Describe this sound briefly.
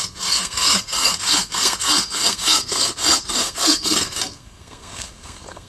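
Hand saw cutting through wood in quick back-and-forth strokes.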